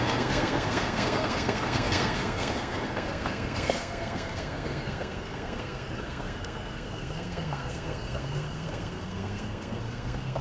Tokyo, Bunkyō, bridge - full moon contemplation
a few people standing on the bridge, looking a big, full moon on the horizon. busy district, many people walking in all directions, probably because it's close to the Tokyo university. trains arriving at the nearby Ochanomizu station. echoes bouncing off the tall buildings around.
北葛飾郡, 日本, April 2013